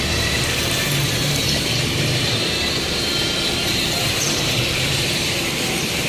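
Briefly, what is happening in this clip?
Steady rushing of swimming-pool water, an even hiss with no distinct splashes.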